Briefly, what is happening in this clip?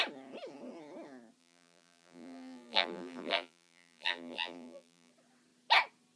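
Two dogs play-fighting in a wire crate: long stretches of low play-growling that stop and start, broken by about eight sharp barks.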